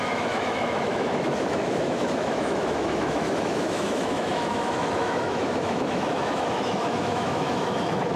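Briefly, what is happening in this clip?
A long freight train's cars rolling past, steel wheels running on the rails in a loud, steady rolling noise.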